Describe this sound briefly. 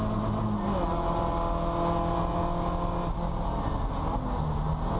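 Porsche 944 race car's four-cylinder engine heard from inside the cockpit, running hard under load with its pitch climbing slowly.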